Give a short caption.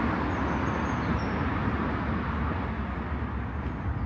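Road traffic passing, with no clear tone of its own.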